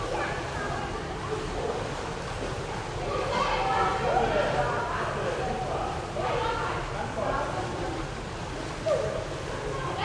Kreyenbrück, Oldenburg, Deutschland - swimming hall ambience
swimming hall ambience, training course for school kids
(Sony PCM D50)
Oldenburg, Germany, 14 March 2015, 10:55